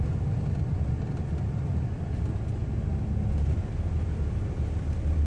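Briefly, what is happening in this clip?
A 2007 MCI D4500CL motor coach's diesel engine and drivetrain, heard from inside the cabin while the coach is under way.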